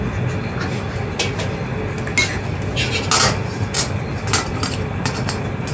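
A metal spoon clinking against a large brass bowl: several separate sharp clinks and taps in the middle, the loudest about three and a half seconds in.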